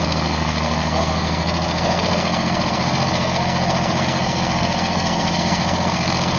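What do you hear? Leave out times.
Large diesel engine of a vintage pulling truck running loudly.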